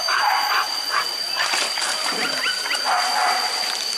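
A pack of hunting dogs barking, with short rising whines about halfway through; barks come near the start and again about three seconds in.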